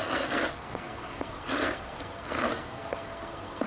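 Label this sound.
slurping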